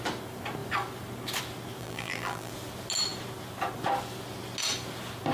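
Poker chips clicking as they are picked up off a wooden table and dropped one at a time into a small zippered pouch: a string of light, sharp clicks, a few with a brief bright ring.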